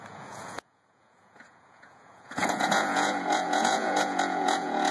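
1976 Wheelsmith Maico 440cc two-stroke single-cylinder dirt bike engine starting up about two and a half seconds in, then running loudly with a wavering, revving note.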